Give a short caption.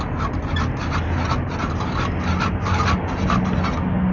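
A thin metal spatula scraping and rubbing against a domed iron bread griddle (saj) and the flatbread on it, in many short, irregular strokes as the bread is worked and turned.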